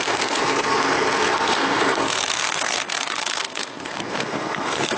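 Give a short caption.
Riding noise picked up by a camera mounted on a moving bicycle: wind rushing over the microphone and tyre noise on the asphalt. Over it runs a constant fast rattling and clattering of the camera and bike frame over the road surface.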